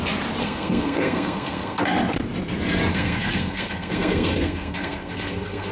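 Sharp clicks and clunks from a DEVE hydraulic elevator's car buttons and door gear, the loudest about two seconds in, followed by a steadier mechanical whir with a faint hum.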